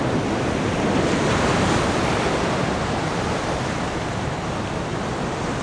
石門區富基里, New Taipei City - the waves
Big waves, sound of the waves
Zoom H4n+Rode NT4(soundmap 20120711-13 )
11 July 2012, ~06:00